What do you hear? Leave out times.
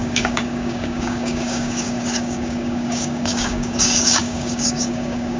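Tarot cards handled and slid over one another in the hands: faint rubbing and soft clicks.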